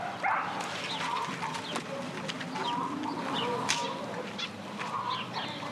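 Domestic chickens clucking in a farmyard, many short calls, with a couple of sharp knocks partway through.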